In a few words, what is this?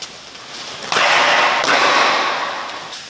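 kick paddle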